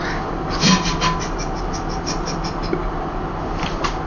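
A brief breathy sound about a second in, then a quick run of light clicks, about five a second, fading out over roughly two seconds.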